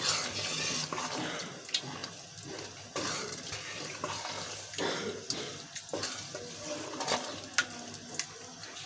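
A wooden spoon stirring thick, wet mashed mustard greens (saag) through oily tempering in a metal pot: irregular wet squelching and sloshing, with occasional light knocks of the spoon against the pot.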